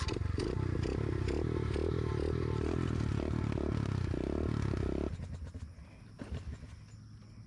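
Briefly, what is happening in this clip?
SSR pit bike engine started after wading through deep water.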